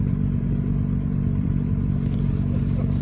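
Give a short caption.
Motorcycle engine running at a steady, unchanging speed while riding, with a few faint clicks.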